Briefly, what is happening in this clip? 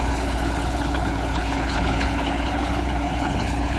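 Tractor engine running steadily under load while its rear-mounted rotavator churns stubble into dry soil, a constant low hum throughout.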